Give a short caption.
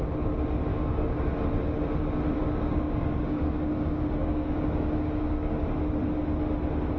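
Running sound inside a JR 115 series 1000-subseries electric train, recorded in motor car MoHa 114-1181: a continuous, even rumble with a steady hum.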